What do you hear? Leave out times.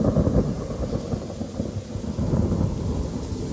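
Thunderstorm recording: low rolling thunder.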